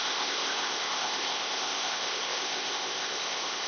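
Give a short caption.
Homemade turbojet built from a Volvo TD04HL-13G turbocharger running steadily.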